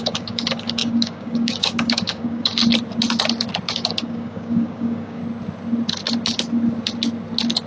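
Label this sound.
computer keyboard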